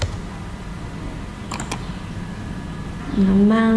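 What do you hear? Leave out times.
A few sharp computer-keyboard clicks.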